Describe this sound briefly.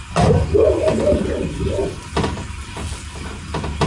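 Cookware handling at a frying pan.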